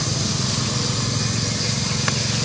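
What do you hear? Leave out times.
Outdoor ambience: a steady high insect buzz over a low, steady hum, with a few faint clicks.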